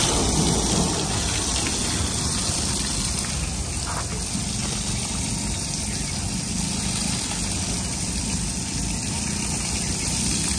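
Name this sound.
water spray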